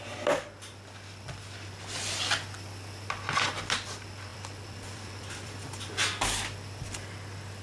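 Handling of a chipboard box set and its plastic Blu-ray cases as they are taken out: a few sharp knocks and clicks and short sliding, rustling swishes.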